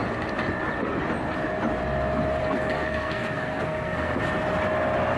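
Railroad passenger coach rolling slowly past on the track, its wheels giving a steady rumble with a thin steady squeal and a few scattered clicks over the rail joints.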